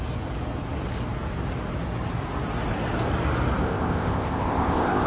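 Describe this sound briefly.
Street traffic: a steady low rumble.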